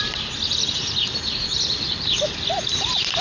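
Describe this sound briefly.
Four-week-old Alaskan Malamute puppies yipping during rough play.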